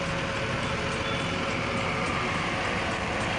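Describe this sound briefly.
Yanmar AW6120 rice combine harvester working through standing rice, its diesel engine and cutting and threshing machinery running steadily at a constant, loud level.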